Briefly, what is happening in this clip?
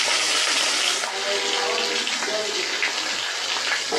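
Rohu fish head frying in hot sunflower oil in a karahi, a dense sizzle with a few knocks of the metal spatula against the pan.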